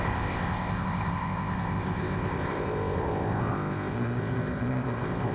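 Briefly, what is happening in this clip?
2007 Suzuki SV650's 645 cc V-twin engine under hard track riding. The engine note sinks and climbs several times as the bike slows for and drives out of corners, with a few sudden drops in pitch. A steady rush of wind noise runs under it.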